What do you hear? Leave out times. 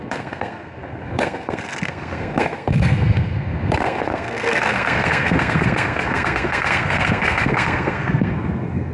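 Fireworks going off overhead: a steady stream of sharp bangs and pops.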